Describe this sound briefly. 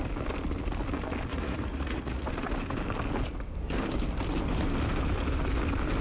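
Mountain bike riding down a dirt trail: wind buffeting the onboard camera's microphone over tyre noise, with sharp clicks and rattles from the bike.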